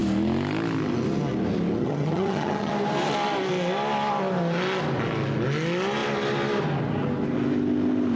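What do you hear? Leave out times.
Sport UTV engine revving hard on a steep hill climb, its pitch repeatedly surging and dropping with bursts of throttle.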